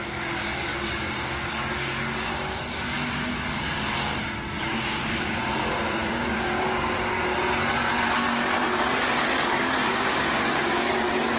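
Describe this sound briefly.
WISSOTA Midwest Modified dirt-track race cars' V8 engines running at speed around the oval.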